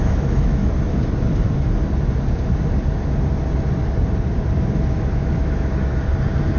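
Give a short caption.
Steady low rumble of a semi truck at highway speed, engine drone and road noise heard inside the cab, with a faint steady whine running through it.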